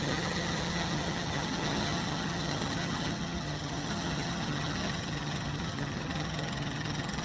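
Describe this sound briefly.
Single-cylinder diesel engines of two-wheel walking tractors running steadily with a diesel knock as they pull trailers loaded with sacks of rice.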